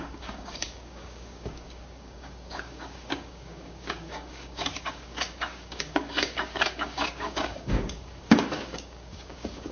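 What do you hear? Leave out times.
Upholstery shears trimming excess fabric around a plywood seat board: irregular snips and metallic clicks, bunched in quick runs in the later part.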